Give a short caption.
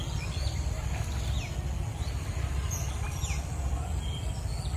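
Rural outdoor ambience: birds calling and chirping on and off over a steady low rumble.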